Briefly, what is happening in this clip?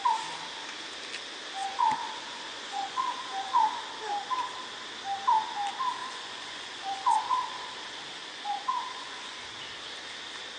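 A forest bird calling: runs of short hooting notes, often in pairs, with brief pauses between runs, over a steady high-pitched drone.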